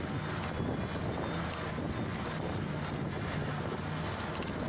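A car driving along a rough mountain road: a steady engine hum under a constant rush of wind on the microphone and road noise.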